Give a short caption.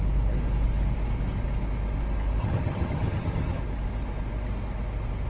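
Engine and road noise of a moving vehicle heard from inside its cab.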